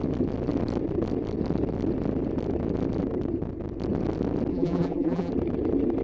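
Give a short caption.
A vehicle driving on the road: a steady rumble of engine and road noise.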